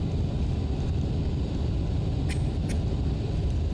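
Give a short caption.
Jet airliner cabin noise heard from inside the cabin: a loud, steady low rumble of the engines and airframe.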